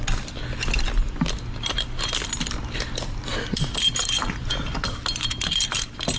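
Tree climber's metal hardware, carabiners and other gear on the harness, clinking and knocking in quick, irregular clicks as he moves among the branches, with a few brief metallic rings.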